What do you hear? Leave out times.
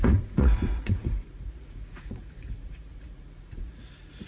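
Kitchen knife cutting the ends off long cucumbers, the blade knocking sharply on a bamboo cutting board. There are a few separate knocks.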